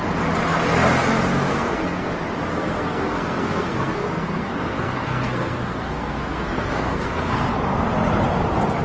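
Road traffic: the steady noise of motor vehicles running past, with a low engine hum and one vehicle passing loudest about half a second in.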